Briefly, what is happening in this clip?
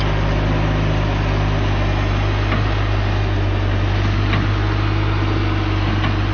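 Engine of a tracked loader running steadily while its smooth steel bucket scrapes and knocks through asphalt millings.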